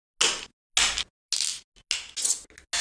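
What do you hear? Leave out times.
Small hard-plastic toy parts being handled, clacking against each other and tapped down onto a table: a rapid, irregular string of short sharp clicks and knocks.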